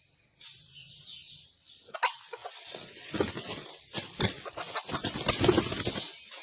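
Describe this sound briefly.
Red junglefowl roosters fighting in dry leaf litter.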